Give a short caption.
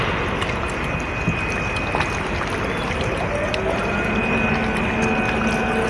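Steady wind and water noise on an open shoreline, with a distant motor droning and slowly rising and falling in pitch as it passes.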